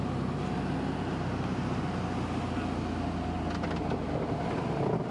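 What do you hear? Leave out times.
Cabin noise of a small propeller plane landing on a sand beach.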